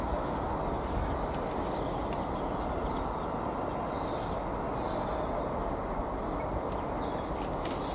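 Steady outdoor background noise with faint high chirps here and there; a high hiss comes in about eight seconds in.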